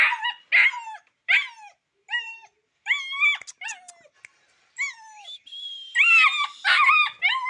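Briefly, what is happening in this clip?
Rottweiler–Boxer mix puppy barking in short, high-pitched yaps, in bouts with pauses between them.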